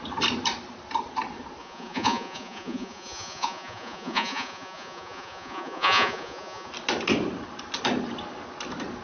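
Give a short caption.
Irregular small clicks and knocks as an Allen key turns out the screws of a Braillo embosser's plastic pin guide, with the loose metal screws tapped down onto a wooden workbench.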